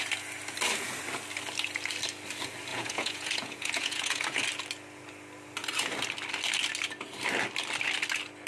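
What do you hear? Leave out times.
Green mussels in spiced sauce sizzling in a metal wok with a steady frying hiss.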